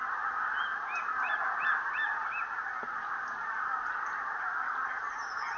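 A distant flock of bean geese calling continuously, a faint steady chorus of honking. A short run of higher yelping notes comes about a second in and again near the end, typical of white-tailed eagles calling in display.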